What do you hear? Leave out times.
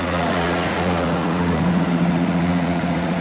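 Class 165 diesel multiple unit pulling away from a station, its underfloor diesel engines working hard as it accelerates.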